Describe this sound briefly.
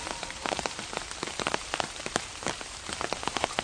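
Rain pattering on leaves: a steady hiss with dense, irregular drops ticking.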